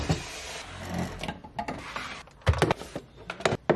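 Kitchen appliances, a stand mixer and a blender among them, set down and slid across the wooden floor of a cabinet: a run of sharp knocks, with a sliding rumble about a second in.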